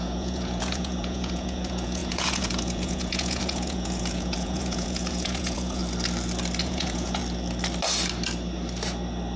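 Mustard squeezed from a plastic squeeze bottle: faint squishes and small clicks over a steady low hum, with one short, louder sputter about eight seconds in.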